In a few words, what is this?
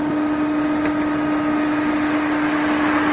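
diesel locomotive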